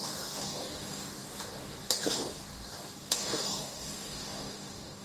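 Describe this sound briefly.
Metal spatula stirring and scraping paneer, onions and spices around a kadai, with a light frying sizzle underneath. Several sharp clanks come as the spatula strikes the pan's rim and sides.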